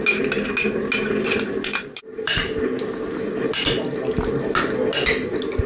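Metal spoon clinking and scraping against a glass bowl as raw chicken pieces are stirred in a dark soy sauce marinade: irregular sharp clinks, quicker at first and sparser later, over a steady low hum, with a brief break about two seconds in.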